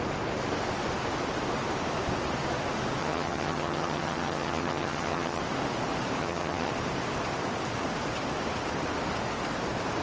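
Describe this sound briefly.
Rainy-season rain falling steadily on trees, sand and a wooden shelter, an even hiss that never lets up.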